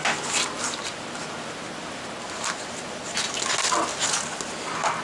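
Scattered light clicks and taps of laptop parts being handled, with a quick cluster of them about three to four seconds in.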